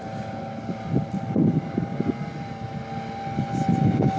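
Model Sopwith biplane flying past, its engine and propeller making a steady drone that holds one pitch. Twice, about one and a half seconds in and near the end, louder low rumbles rise over the drone.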